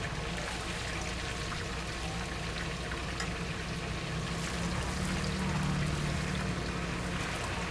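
Oil bubbling and sizzling in a wok as braised snacks deep-fry, with scattered crackling pops and one sharper click about three seconds in. A steady low hum runs underneath.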